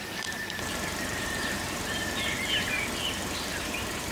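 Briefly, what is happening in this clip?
Forest birds singing.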